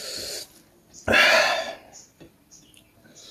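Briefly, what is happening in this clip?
A man breathing hard through the mouth.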